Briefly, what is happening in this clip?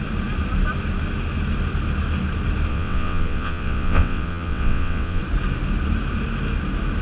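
Nessie roller coaster train climbing its chain lift hill: a steady low rumble from the lift.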